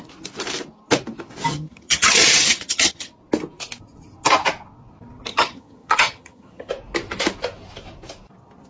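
Hard plastic clicks and knocks as a wall-mounted plastic bathroom box and a plastic bottle are handled, about a dozen sharp hits, with a scraping, rustling noise lasting about a second around one and a half seconds in.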